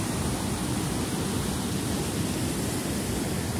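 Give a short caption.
Steady rushing noise of a waterfall, falling water pouring without pause.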